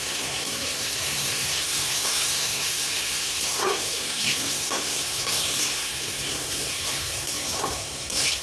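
Giant freshwater prawns and sliced onion sizzling in hot oil in a karai, with a steady hiss. A metal spatula stirs them, scraping against the pan a few times.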